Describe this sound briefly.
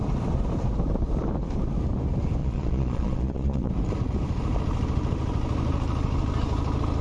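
Motorcycle engine running steadily under wind noise.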